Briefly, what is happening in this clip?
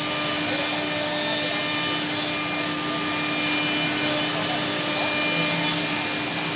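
Five-head CNC mortising machine running, its spindles giving a steady whine.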